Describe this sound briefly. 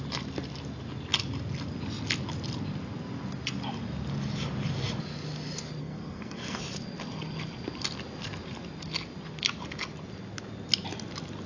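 Close-up chewing and crunching of whole cooked eel with rice, with many short, sharp crunches scattered throughout.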